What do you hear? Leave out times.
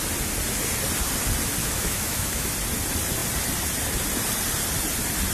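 Flooded mountain stream (khad) rushing in a muddy torrent: a steady, unbroken noise of churning water.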